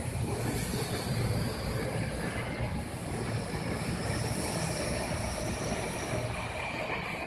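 Tobu 50070 series electric train pulling out of the station and running past at close range, a steady rumble of wheels on rail. It falls away near the end as the last car clears.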